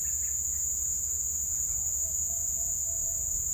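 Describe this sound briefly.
A chorus of insects running in a steady, high-pitched unbroken drone.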